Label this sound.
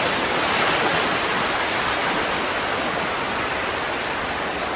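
aquarium water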